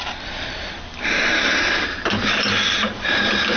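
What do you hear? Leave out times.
Tape being pulled off the roll and wrapped around the fingers and wrist.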